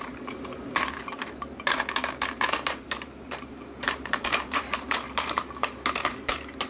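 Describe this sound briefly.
Plastic play-dough tools and cutters clicking and clattering against each other and a plastic tray as they are handled.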